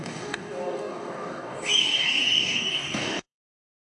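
Referee's whistle blown in one long shrill blast starting about two seconds in, over players' voices and a ball knocking on the wooden floor in a large echoing sports hall. The sound cuts off suddenly after the blast.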